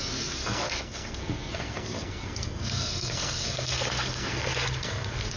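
An electric tattoo machine buzzing steadily in the background, with paper handled and rustling on a desk and a few light knocks.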